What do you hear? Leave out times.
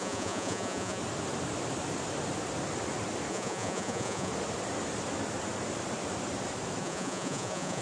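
Steady, unbroken rush of water flowing over the rocks of a mountain stream and waterfall.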